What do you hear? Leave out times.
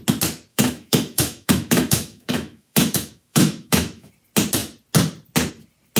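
Tap shoes' metal taps striking a hard mat in quick rhythmic runs of sharp clicks, with brief breaks between phrases.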